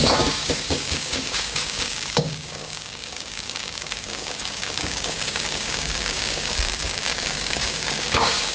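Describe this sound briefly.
Egg fried rice sizzling in a wok as a metal ladle scrapes and tosses it.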